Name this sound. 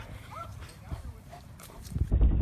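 dog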